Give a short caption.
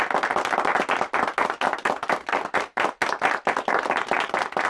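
Applause: hands clapping in a dense, steady patter that starts abruptly and keeps going.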